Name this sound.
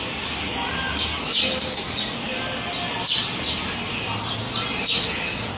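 bird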